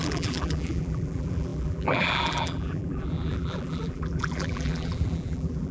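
A person's sharp, breathy gasp or heavy exhale, once, about two seconds in, over a steady low background noise.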